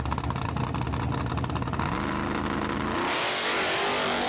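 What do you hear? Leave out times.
A Ford Mustang drag car's engine held at steady revs with a rapid crackle at the starting line.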